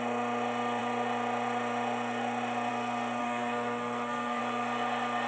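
A steady electrical hum with a low buzz, unchanging throughout.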